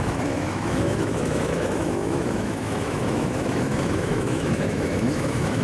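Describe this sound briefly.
A crowd of enduro dirt bikes running and revving together, riders pulling away one after another in a continuous engine din.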